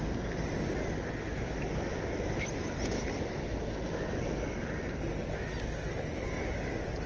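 Steady wash of sea surf with wind on the microphone. Faint bird calls come and go over it.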